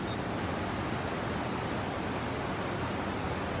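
Steady hiss of rain falling on forest bush, an even rushing noise with no distinct drops or breaks.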